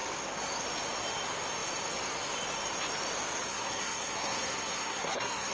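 Steady chorus of night insects, crickets. A single short knock or click sounds about four and a half seconds in.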